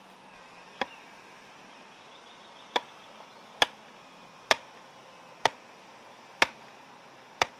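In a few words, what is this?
hammer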